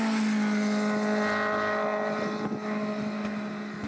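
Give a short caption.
Kawasaki Z750 inline-four motorcycle engine through an SC-Project short oval exhaust with the baffle removed.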